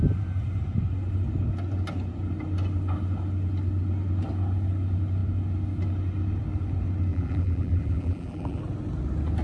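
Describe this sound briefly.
Caterpillar 320C excavators' diesel engines running steadily under digging load, with a few sharp knocks of the working machinery.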